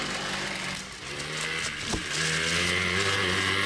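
Rokon Trailblazer's small two-stroke engine running as the bike is ridden. The revs fall away about a second in and build again after a sharp click just past two seconds, getting louder toward the end.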